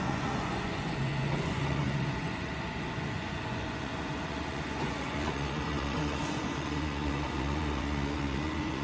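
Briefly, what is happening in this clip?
Yanmar YB451U mini excavator's diesel engine running under load as the machine tracks and works its boom, with a steady-pitched whine that cuts in and out several times as the controls are worked.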